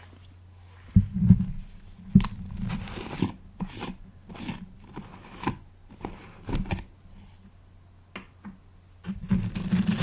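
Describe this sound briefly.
Peanuts being chewed and crunched close to the microphone, with many short crackly crunches. A few longer, denser stretches of noise, one of them as a hand scoops more peanuts out of the jar.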